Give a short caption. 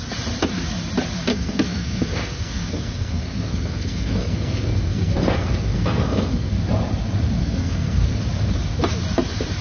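Metal spatula scraping and clacking against a large shallow metal wok as short noodles with beef, bean sprouts and greens are stir-fried, over a steady sizzle. The clacks come many times throughout, with no pattern.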